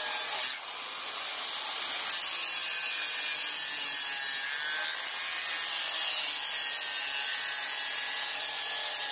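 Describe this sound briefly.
Angle grinder with an abrasive cut-off disc cutting through the steel pipe of a motorcycle exhaust: a continuous high whine and grinding. Its pitch shifts and its level dips briefly a few times.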